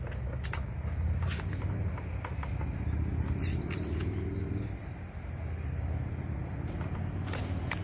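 Scattered light clicks and taps of small parts being handled while the mower's self-propel gear drive is taken apart, over a steady low hum.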